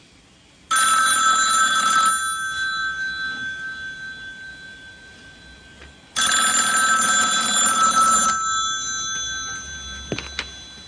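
Telephone bell ringing twice, each ring lasting a second or two and dying away after it. A few sharp clicks follow near the end.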